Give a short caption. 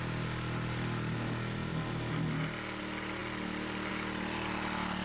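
Tiny four-cycle overhead-valve Briggs & Stratton engine on an edger, pull-started: a yank of the recoil cord.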